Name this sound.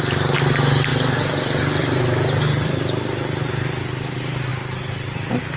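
engine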